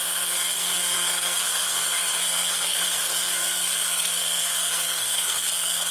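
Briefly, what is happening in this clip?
Electric winch on an off-road vehicle running steadily under power, winding in its cable, with a constant motor whine.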